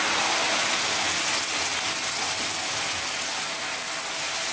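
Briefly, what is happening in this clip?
Sugar syrup hitting hot, roasted moong dal halwa mix in a steel pan.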